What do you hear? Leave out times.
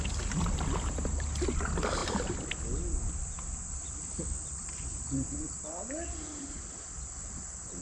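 Kayak paddling on a river: running water and irregular paddle splashes, with a steady high insect buzz behind them.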